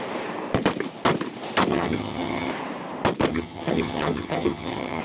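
Military rifles fired single shots on a range: about nine sharp cracks at uneven intervals from more than one shooter, with a pause in the middle.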